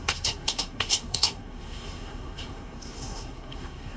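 A utensil clinking rapidly against a bowl as beaten eggs are scraped out into the flour, about ten sharp clinks in the first second and a half. After that comes only faint rustling as hands work the egg into the flour.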